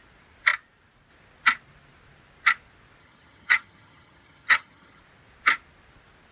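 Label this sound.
clock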